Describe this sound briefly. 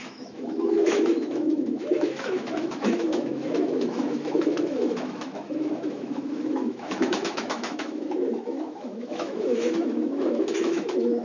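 A flock of domestic pigeons cooing continuously, many low coos overlapping, with brief clicks now and then.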